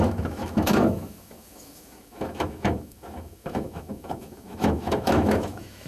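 A plastic refrigerator freezer basket being set down and seated onto its metal drawer slide rails: a series of plastic knocks and rattles, the loudest about half a second in and again near the end.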